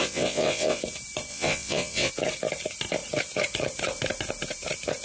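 Metal spoon stirring a thick salt, pepper and chili dipping sauce in a bowl, scraping and clicking against the bowl several times a second.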